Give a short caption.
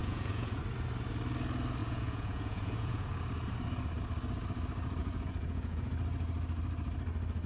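Yamaha Raptor 700 quad's single-cylinder four-stroke engine running steadily while riding on a dirt trail, its revs swelling a little now and then.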